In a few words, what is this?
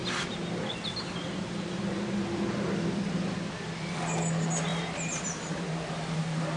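birds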